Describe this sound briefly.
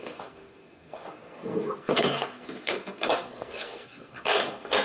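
Plastic drinks bottle crackling and knocking as a puppy bites, paws and shoves it around, in a series of sharp, irregular clicks and thuds.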